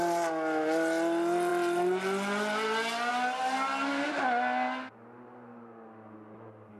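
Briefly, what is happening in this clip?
Rally car engine revving hard through a hairpin, its pitch dropping and climbing again with each gear change.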